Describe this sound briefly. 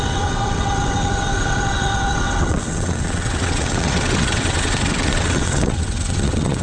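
CH-47F Chinook heard from inside the cabin in flight: the steady drone of its tandem rotors and turbines with a high, steady gearbox whine.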